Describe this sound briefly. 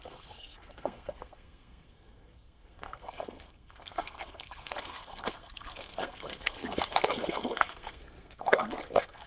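A hooked trout splashing and thrashing at the water's surface close in while being played on a fly rod.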